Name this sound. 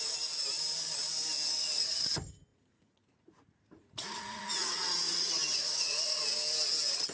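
power tool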